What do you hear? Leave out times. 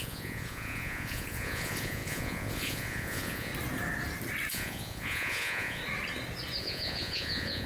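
Eating by hand from a steel plate: fingers mixing rice and curry, and chewing.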